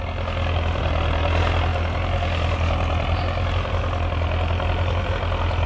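Belarus 1025 tractor's turbocharged four-cylinder diesel running steadily under load, a low, even hum, as it pulls a tillage implement through the field.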